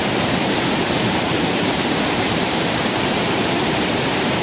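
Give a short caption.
River rapids rushing over boulders: a steady, even rush of white water.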